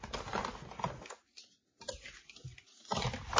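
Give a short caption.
Small paper bag being torn open and handled, crinkling and rustling in quick crackly clicks.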